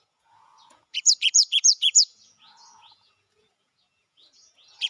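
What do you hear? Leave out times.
Cinereous tit (gelatik batu) singing in loud, ringing bursts of fast, repeated sharp notes, each note sweeping downward.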